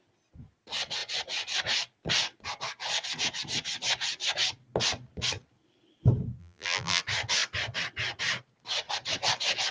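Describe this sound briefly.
Sanding block rubbed back and forth along the edges of a chalk-painted house cutout in quick scraping strokes, distressing the red paint so a little white shows through. The strokes come in short runs with brief pauses.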